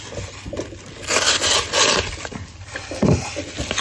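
Yellow padded paper mailer being torn open and crinkled by hand: rough rustling tears in the first half, then a sharp click about three seconds in.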